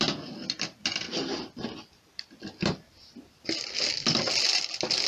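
Hard plastic toy pieces clicking and knocking as they are handled, then plastic parts bags rustling and crinkling from about three and a half seconds in.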